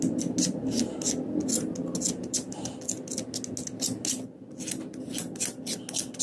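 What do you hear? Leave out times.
Utility-knife blade scraping and spreading thermal paste across the ceramic face of a Peltier module: many short, quick scrapes in an irregular run, over a faint steady hum.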